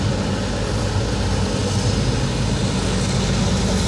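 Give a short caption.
Norfolk Southern diesel-electric freight locomotives working hard upgrade, a steady low engine drone growing louder as they come out of the tunnel and pass beneath.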